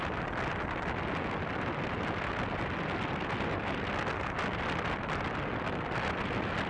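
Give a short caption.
Steady, even rushing noise of wind and surf on a beach, with no firework bangs heard.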